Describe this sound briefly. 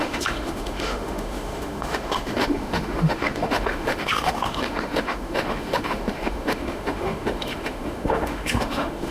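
Close-miked eating of crumb-coated fried skewers: biting and chewing with irregular crunches and small crackles.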